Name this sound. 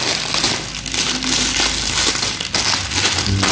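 bubble wrap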